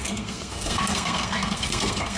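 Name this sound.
canary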